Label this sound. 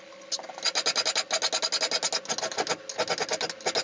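hand file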